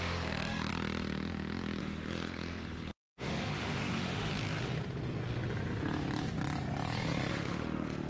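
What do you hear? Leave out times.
Racing quad (ATV) engines revving up and down as riders race.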